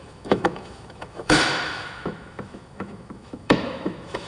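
Sharp plastic clicks and taps as push-dart fasteners are pried out of a snowmobile's intake plenum. The loudest click comes about one and a half seconds in and rings on briefly, with another near the end.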